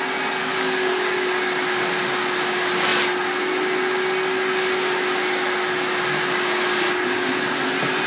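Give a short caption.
Carpet steam-cleaning extractor's vacuum running steadily through the wand as it is pulled across carpet: an even hiss with a steady hum.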